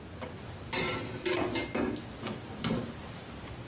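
A string of light, sharp clicks and clinks, about six in two seconds starting about a second in: communion cup trays being handled on the communion table.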